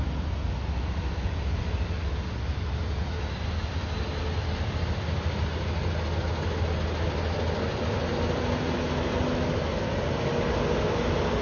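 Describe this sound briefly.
Heavy tow trucks driving past in a slow convoy, their diesel engines rumbling.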